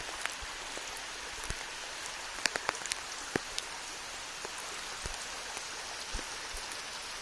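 Rain falling onto standing floodwater: a steady hiss with scattered sharper drops and splashes, and a few dull knocks in the second half.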